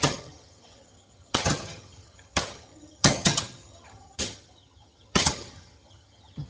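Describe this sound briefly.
Hand-held Roman candle fireworks firing shot after shot.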